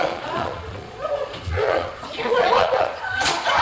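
Indistinct talking in a large hall, with one sharp smack about three and a half seconds in.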